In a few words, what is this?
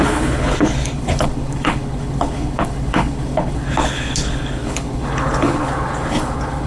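spoon and bowl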